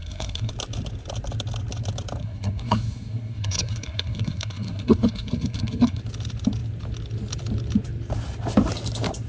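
Small irregular clicks and rattles of bolts and rear-seat hardware being handled, then louder knocks as the Toyota Tacoma's rear seat is moved in the last few seconds, over a steady low hum.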